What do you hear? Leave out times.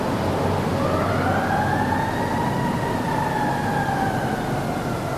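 An emergency-vehicle siren wails over a steady rushing noise.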